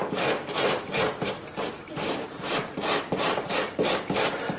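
Small hand wire brush scrubbing rust off a steel roller chain on a wooden bench, in quick back-and-forth scratchy strokes, about three a second.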